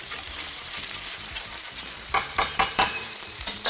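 Curry-marinated chicken sizzling in a hot grill pan, a steady faint hiss. A few sharp clicks of metal tongs against the pan come a little past the middle.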